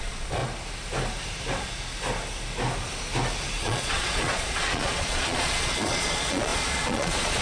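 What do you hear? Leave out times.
Steam locomotive 3642, a NSWGR C36-class 4-6-0, working slowly.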